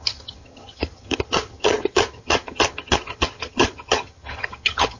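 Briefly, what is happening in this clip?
Close-up crunching and chewing of crisp yellow pickled radish (danmuji), in sharp irregular crunches.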